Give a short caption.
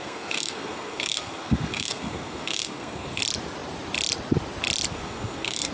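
Auscala flamea cicada calling.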